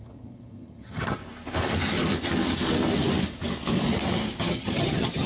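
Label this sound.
scrape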